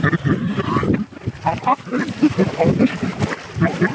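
A person making short, broken non-word vocal sounds, a string of gasps and grunts.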